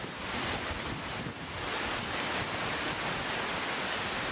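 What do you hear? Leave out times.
Steady rushing wind noise buffeting the microphone, over the wash of surf.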